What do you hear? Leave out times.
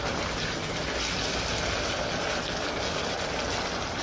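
Ground beef in taco seasoning sauce simmering in a frying pan, a steady fine bubbling, while a slotted spatula stirs it with a few faint scrapes against the pan.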